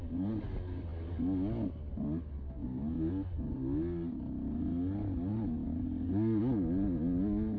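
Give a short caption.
Dirt bike engine revving up and down constantly as it is ridden.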